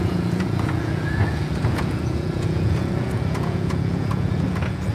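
Steam train running slowly along a narrow-gauge track: a steady low rumble with knocks and rattles from the wheels, about two a second.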